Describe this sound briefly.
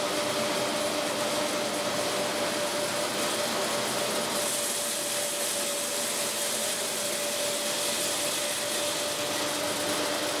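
Fish scale-removing and back-opening machine running: a steady, loud whir with a hiss over it and a constant hum-like tone.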